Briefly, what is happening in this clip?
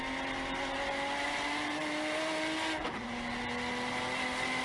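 Turbocharged BMW E30 race car's engine heard from inside the cabin under full throttle.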